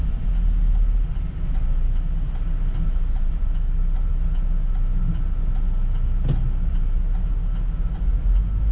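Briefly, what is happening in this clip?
City bus in motion, heard from inside: a steady low rumble of engine and road noise.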